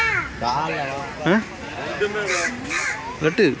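Crows cawing with harsh calls over the chatter of people's and children's voices.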